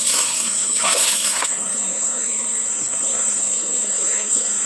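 Steady high-pitched insect chirring, with a few brief sharp knocks or rustles about a second in.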